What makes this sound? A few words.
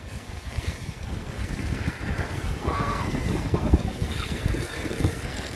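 wind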